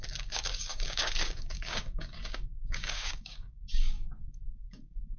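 Foil trading-card pack wrapper torn open and crinkled by hand: a rough tearing and crackling for about two and a half seconds, then a few shorter crinkles.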